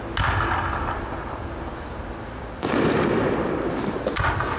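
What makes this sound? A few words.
fireworks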